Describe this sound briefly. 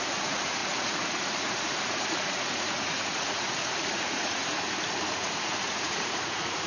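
Waterfall pouring down a rock face, a steady rushing and splashing of falling water that does not change throughout.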